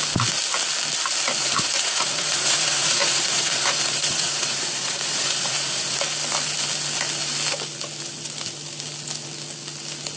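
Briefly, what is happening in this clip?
Pork slices sizzling and crackling on an electric grill plate.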